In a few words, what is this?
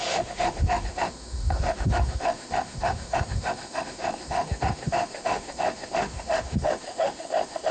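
hand plane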